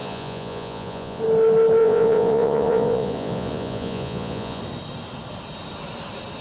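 An F-22 Raptor's twin F119 turbofan jet engines running at taxi power as the jet rolls past close by: a steady jet rush with a high steady whine. About one and a half seconds in, the sound swells louder for about two seconds, the whine at its strongest, then settles back.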